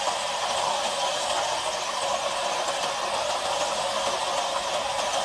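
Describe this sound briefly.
Large vertical band saw running steadily, its blade ripping lengthwise through a thick wooden slab, with a steady whine over a hiss of cutting.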